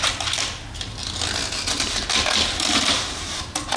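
Long inflated rubber modelling balloon being pushed through a narrow tube, the rubber squeaking and chattering against it in quick irregular clicks, with one louder rub just after three and a half seconds in.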